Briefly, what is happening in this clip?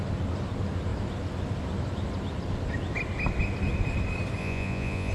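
Early-morning outdoor ambience: a steady low rumble with many faint, short high chirps of distant birds.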